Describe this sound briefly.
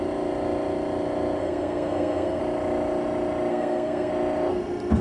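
Kasto SSB-A2-CNC-CC automatic vertical band saw starting with a clunk and running with a steady hum, broken by several more sharp clunks.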